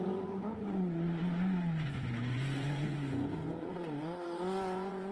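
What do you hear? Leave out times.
Competition car engines revving hard, their pitch climbing through each gear and dropping at each shift or lift for a bend.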